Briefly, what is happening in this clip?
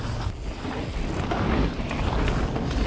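Mountain bikes rolling down a dirt trail, tyres crunching over gravel and freehubs ticking.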